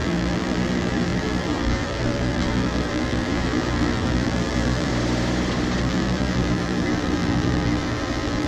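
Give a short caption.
Case 235 compact tractor's engine running at a steady, unchanging speed while the tractor drives along.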